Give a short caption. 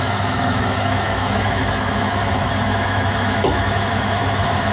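KitchenAid Artisan tilt-head stand mixer running steadily, its motor humming as the wire whisk beats condensed milk in the stainless steel bowl.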